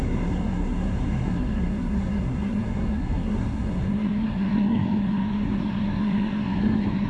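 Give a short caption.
Off-road vehicle engine running at a steady speed while riding over a snowy track, a constant even drone.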